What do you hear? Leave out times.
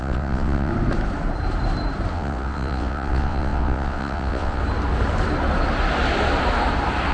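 City street traffic.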